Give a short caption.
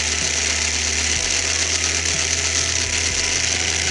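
Small electric motor driving a 3D-printed plastic gearbox and front differential, the gears whirring steadily as the front wheel spins.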